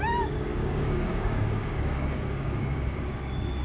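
A domestic cat gives one short, high-pitched meow that rises and falls in pitch, just after the start. A steady low hum runs underneath.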